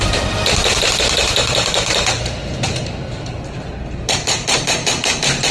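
Airsoft gun firing two long full-auto bursts of sharp rapid cracks, about eight to ten shots a second; the first starts just under a second in and the second a little past halfway.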